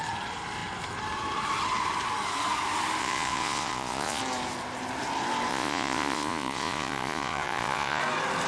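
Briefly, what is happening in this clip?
Car engines revving hard, rising and falling in pitch, with tyres squealing and skidding as cars drift on a track.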